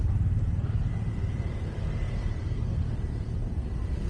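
Low, steady rumble of motorbike and street traffic, easing off slightly over the first couple of seconds, with a faint thin whine in the middle.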